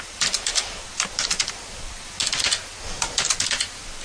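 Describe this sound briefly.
Typing on a computer keyboard.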